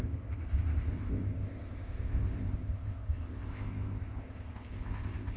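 Monster truck engines running with a deep, steady rumble, the loudness swelling and easing in surges as they are revved.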